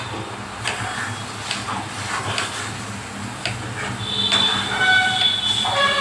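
Kitchen knife slicing a cucumber into rounds on a wooden chopping board, each cut ending in a sharp tap of the blade on the board, about one a second. A high, steady whistling tone rises in the background over the last second and a half.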